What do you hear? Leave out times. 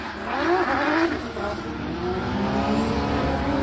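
Nissan Silvia S15 drift car's swapped 2JZ straight-six, turbocharged, its revs climbing and dropping again and again as it holds a drift, over squealing tyres.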